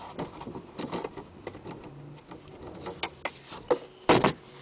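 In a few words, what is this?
handling noise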